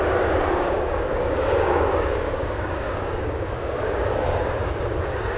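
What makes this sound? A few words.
jet engine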